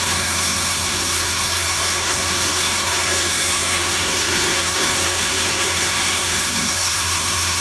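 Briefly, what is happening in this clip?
Lathe running with its cutting tool machining a traction-motor cooling-fin ring held in a four-jaw chuck under coolant: a steady low hum with a whining cutting tone that drops out and comes back.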